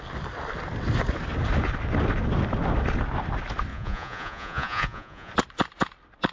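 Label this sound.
airsoft gun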